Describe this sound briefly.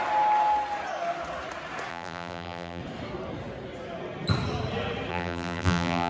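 Volleyball rally in an echoing gym.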